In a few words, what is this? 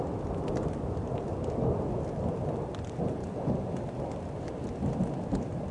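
thunder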